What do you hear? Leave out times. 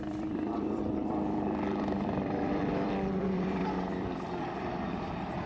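PZL SW-4 Puszczyk light helicopter flying display manoeuvres.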